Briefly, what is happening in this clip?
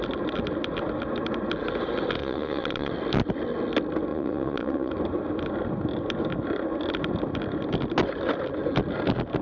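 Road bicycle on the move: steady tyre and wind noise.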